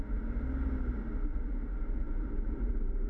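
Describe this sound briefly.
Jeep Wrangler engine running at crawling speed off-road, its pitch rising and falling gently as the throttle is worked, over a steady low rumble.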